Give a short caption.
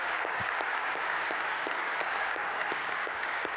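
A large audience applauding.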